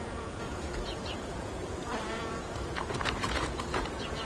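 Flying insects buzzing faintly in the open air, with a fly passing closer about two seconds in.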